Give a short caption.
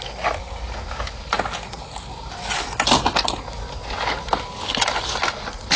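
Handling of a wire-mesh rat trap in a plastic sack: scattered clicks, knocks and rustling.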